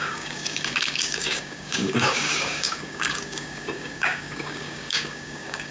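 A person chewing a bite of pork sausage with sauce: soft, irregular mouth clicks and smacks.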